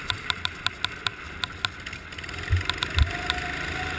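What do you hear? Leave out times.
Racing kart's engine heard from on board, its pitch rising and falling repeatedly as it accelerates and backs off on an icy track.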